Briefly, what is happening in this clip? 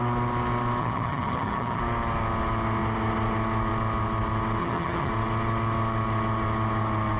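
Paramotor trike's engine and propeller running in flight.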